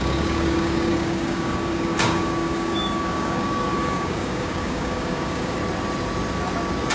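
Steady mechanical hum of hydraulic horizontal fibre balers running, with two sharp knocks, one about two and a half seconds in and one near the end.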